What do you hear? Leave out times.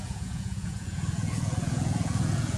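A motor vehicle's engine running nearby.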